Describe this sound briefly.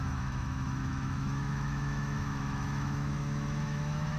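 Snowmobile engine running steadily under way, heard on board the moving sled.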